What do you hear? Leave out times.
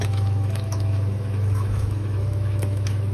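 Hot oil with whole spices crackling and sputtering in a stainless-steel kadai, with scattered sharp pops and clicks as the fried paneer cubes are lifted out with a spoon, over a steady low hum.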